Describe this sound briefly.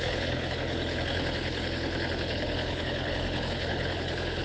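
Mini excavator's diesel engine idling steadily, heard up close with the engine cover open.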